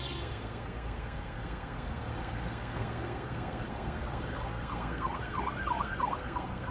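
A siren sweeping quickly up and down in pitch, about three times a second, for a couple of seconds from about four seconds in, over a steady low rumble.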